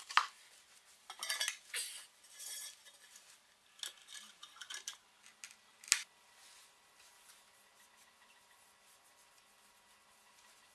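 Steel notched trowel scraping through tile adhesive in short strokes, then a single sharp knock about five and a half seconds in; after that only a faint steady hum.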